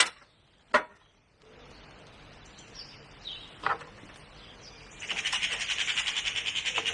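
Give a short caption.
Scattered knocks, clicks and a rustling scrape as a heavy polyethylene kayak is lifted onto a roof-rack arm of a camper van.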